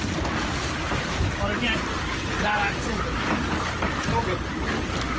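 Game-fishing boat's engines running, with water churning at the stern and wind buffeting the microphone.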